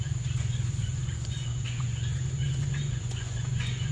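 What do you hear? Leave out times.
Forest ambience.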